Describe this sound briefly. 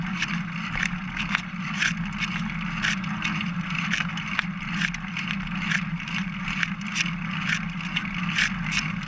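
Single-speed bicycle being ridden, picked up through a camera mounted on its top tube.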